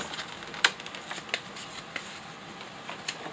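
Light clicks and taps of hard plastic packaging and the alarm clock being handled, a quick cluster at the start and then single clicks every second or so.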